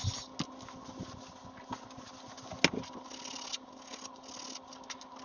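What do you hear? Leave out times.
Sandpaper rubbed by hand over the bases of small control horns, scuffing them up so epoxy will grip.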